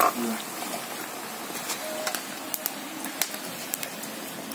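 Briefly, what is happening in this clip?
Batuk fritters deep-frying in mustard oil in an iron wok: a steady sizzling hiss with frequent sharp pops and crackles.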